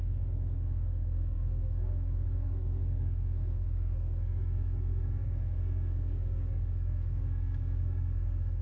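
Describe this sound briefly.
Airboat engine and propeller running steadily as the boat cruises, a loud, even, deep hum with no change in pitch.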